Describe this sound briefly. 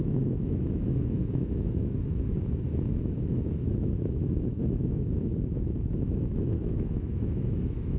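Wind buffeting a motorcycle-mounted camera's microphone at motorway speed, over a steady low drone of engine and road noise.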